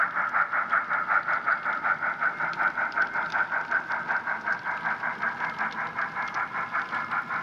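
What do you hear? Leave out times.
Sound-equipped Sn3 model steam locomotive blowing its chime whistle.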